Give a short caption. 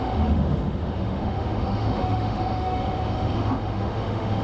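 Diesel engine of a Siemens ER20 'Hercules' (ÖBB class 2016) diesel-electric locomotive running steadily, heard together with the wheel and rail noise of the moving train and a few sharp clicks.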